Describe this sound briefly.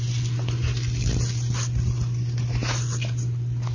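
Winter white dwarf hamster scrabbling over wood-shaving bedding: soft rustling with scattered small crackles and ticks, over a steady low hum.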